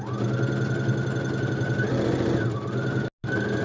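Electric domestic sewing machine stitching a seam: the motor whine rises as it comes up to speed at the start, then runs steadily with a brief dip in speed a little past halfway. The sound cuts out for an instant just past three seconds.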